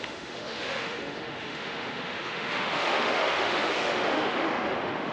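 Seaside noise of small waves washing onto the beach, mixed with wind on the microphone. It grows louder about two and a half seconds in.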